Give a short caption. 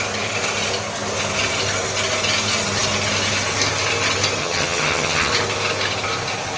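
Homemade plastic pelletizing machine running, its electric motor giving a steady hum.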